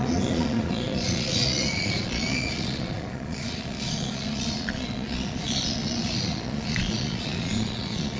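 Jelly candy blocks being pulled and torn apart by hand, a soft, irregular sticky tearing, with one sharp click about seven seconds in.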